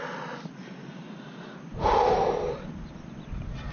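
A person breathing out heavily, in a few short noisy breaths, the loudest about two seconds in.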